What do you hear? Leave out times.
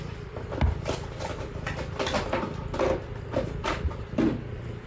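A few sharp knocks and lighter taps over a low steady hum.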